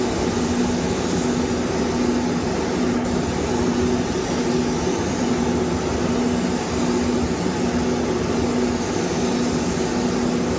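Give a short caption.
Hiss of compressed air and paint from a gravity-feed spray gun spraying a car panel, over a steady machine hum.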